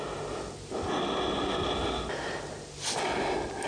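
A woman breathing audibly as she rests after exertion: one long breath about a second in, and a shorter one near the end.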